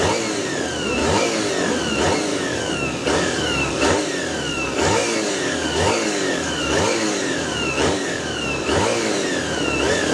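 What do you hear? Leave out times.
Racing motorcycle engines running on a starting grid.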